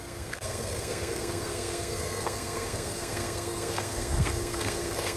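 Steady hum of a pool's circulation pump running, with one low thump about four seconds in.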